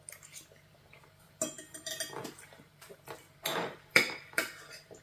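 Knives and forks clinking and scraping on dinner plates as food is cut and eaten: a scatter of short clinks and brief scrapes, the sharpest clink about four seconds in.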